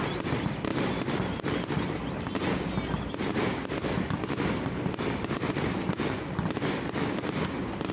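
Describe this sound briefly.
Aerial fireworks bursting overhead, with a dense, continuous run of crackles and pops.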